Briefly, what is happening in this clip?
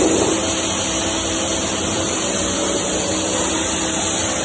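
Kärcher sprayer's motor running steadily with the hiss of its spray gun as degreaser is sprayed onto car carpet.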